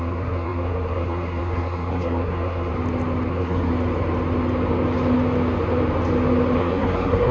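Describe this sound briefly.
Class 91 electric locomotive with its InterCity 225 train drawing into the station, a steady hum with a held tone growing gradually louder as it approaches.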